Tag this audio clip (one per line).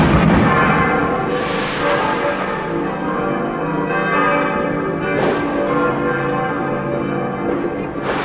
ambiance
ambience
ambient
atmo
atmos
atmosphere
background
background-sound
bells
church
field-recording
fireworks
midnight
new-years-eve
outdoor
outdoors
people
ringing
soundscape